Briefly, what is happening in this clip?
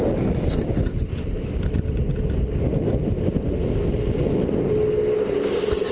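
Wind rushing over a pole-mounted GoPro's microphone while a snowboard carves over groomed snow, its edge scraping.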